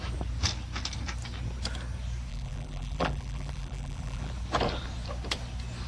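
Scattered clicks, taps and knocks of a hand tool and plastic parts as a pressure-fit part is worked loose under a car's steering column, over a steady low hum.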